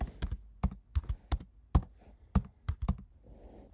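Typing on a computer keyboard: a quick, irregular run of about fifteen key clicks that thins out near the end.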